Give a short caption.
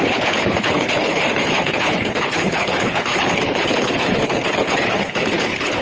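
A long string of firecrackers (sara vedi) going off on the ground, bangs following one another fast and without a break.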